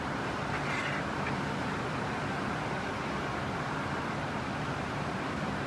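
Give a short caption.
A steady, loud mechanical rumble with a low hum under it.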